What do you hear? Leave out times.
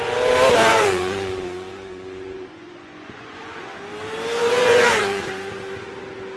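Racing superbikes passing one after another, about ten in all, some close together in pairs and threes. Each engine note rises as the bike accelerates hard out of the bend and drops as it goes by.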